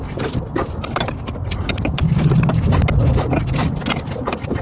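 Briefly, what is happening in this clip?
Hand tools clinking and knocking against car suspension parts: irregular light metallic clicks, with a few louder knocks.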